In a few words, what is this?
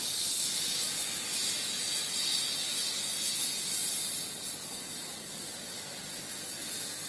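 steamboat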